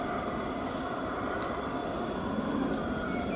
Vila Santos, São Paulo - State of São Paulo, Brazil - Howler Monkeys and Cicadas
Howler monkeys at distance and cicadas.